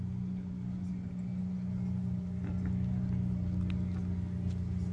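An engine running steadily at idle, a constant low hum with no revving.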